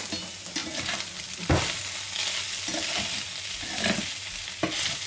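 Plant-based mince with onions and peppers sizzling in a frying pan while a spatula stirs and scrapes through it, with two sharper knocks of the spatula against the pan.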